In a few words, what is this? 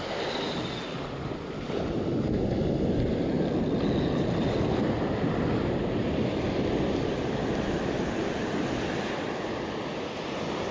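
ocean surf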